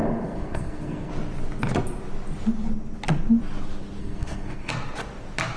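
Printed cards being handled: pulled from a wooden card box and set down on a table, a string of sharp taps, clicks and slides.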